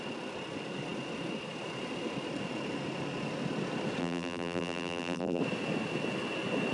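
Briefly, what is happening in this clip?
Steady running and road noise from a vehicle travelling along a road, heard from on board, with a thin steady high whine throughout.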